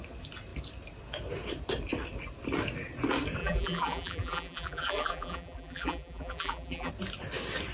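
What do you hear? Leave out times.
A person chewing a mouthful of soft rice noodles, with irregular wet mouth smacks and small clicks.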